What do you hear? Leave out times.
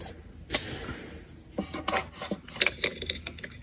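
Plastic multi-pin wiring-loom connectors being handled and pushed together: a string of small clicks and rattles.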